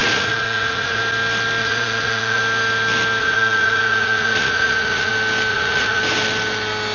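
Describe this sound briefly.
A steady hum with a few held whining tones that drift slightly in pitch.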